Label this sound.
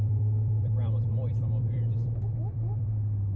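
car engine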